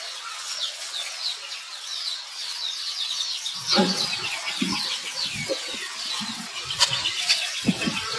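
Many short, high chirping animal calls running on throughout, with rustling and soft thuds of movement from about halfway in. Near the end comes a drawn-out, pitched squealing call.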